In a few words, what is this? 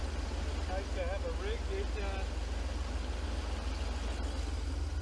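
van engine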